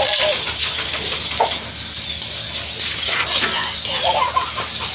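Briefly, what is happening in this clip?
Pencil scratching on paper in short, quick strokes, with small clicks of the lead. A few faint short bird calls come and go in the background.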